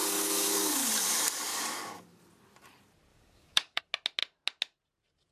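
Belt grinder sanding a block of composite cork against its abrasive belt, then switched off, its motor hum falling in pitch as it winds down. About two seconds later, a quick run of six sharp clicks.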